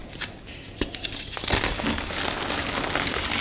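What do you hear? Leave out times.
Reformed gym chalk crumbled and squeezed to powder by hand: dry, irregular crunching and crackling with many small sharp cracks, easing off briefly now and then.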